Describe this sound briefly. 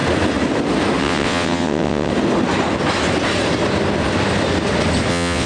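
Freight train of covered hopper cars rolling past at close range: a steady rumble of steel wheels on rail with clickety-clack over the rail joints.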